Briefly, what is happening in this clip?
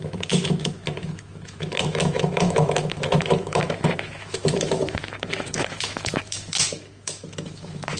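Grey squirrel gnawing a pine cone, stripping off its scales: a fast, irregular run of crunching clicks that keeps going, with short pauses between bouts.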